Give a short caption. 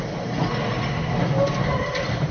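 A double-deck electric tram running past on street track: a steady low rumble of wheels on the rails with a rising and falling whine and a few sharp knocks.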